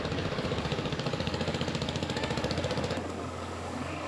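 Boat engine running under way with a rapid, even knocking pulse. About three seconds in, the sound changes to a smoother, steadier hum.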